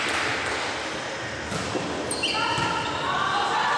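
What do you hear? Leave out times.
Indoor volleyball rally in a sports hall: the ball is struck and hits the floor with sharp thumps, and players' voices call out over the hall's echo.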